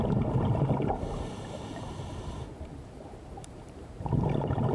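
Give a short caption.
Scuba diver breathing through a regulator underwater: a short hiss on each inhale.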